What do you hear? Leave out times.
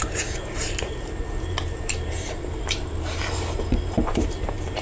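Close-miked eating sounds of a man chewing mouthfuls of basmati rice and curry eaten by hand.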